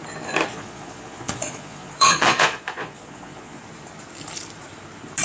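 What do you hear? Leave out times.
Metal ladle clanking and scraping against the side of a stainless steel pot of coconut-milk soup as it is stirred. The clanks come irregularly.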